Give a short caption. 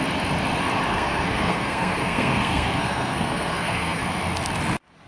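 Beechcraft Super King Air 200's twin turboprop engines running steadily as the aircraft lands, a broad, even engine and propeller noise.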